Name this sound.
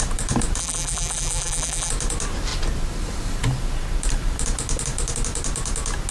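computer mouse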